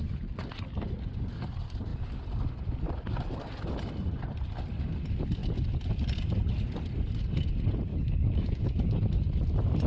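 Wind buffeting the camera microphone as a downhill mountain bike descends a dirt trail, with the tyres rolling over dirt and dry leaves and the bike rattling in quick, irregular clicks and knocks. The rush gets slightly louder toward the end.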